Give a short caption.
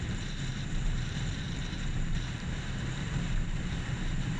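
Loud, steady rushing noise of a car driving on the road.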